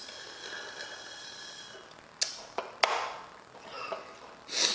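Sucking air through a straw at the bottom of an emptied fountain-drink cup: a thin, steady whistling slurp for about two seconds. Then a couple of sharp knocks, the loudest about three seconds in, as the paper cup is set down on the stone counter.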